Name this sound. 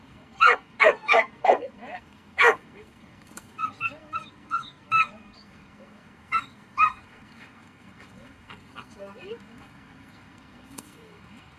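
dog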